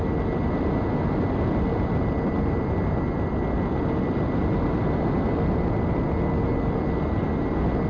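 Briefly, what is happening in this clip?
Eachine Airloader RC plane in cruise flight, with a steady rush of wind over its onboard camera. Under it runs the steady whine of its twin electric motors and propellers at cruise throttle, holding a near-constant pitch.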